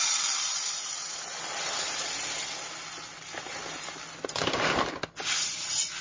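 Dry popcorn kernels pouring from a bag into an aluminium pressure cooker: a continuous rattling hiss of grains hitting the metal pot and each other, fading out about four and a half seconds in. Near the end a hand rakes through the kernels with a brief, broken rustle.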